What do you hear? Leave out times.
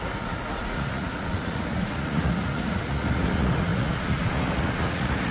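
Steady mixed vehicle rumble of passing traffic, with wind noise over it.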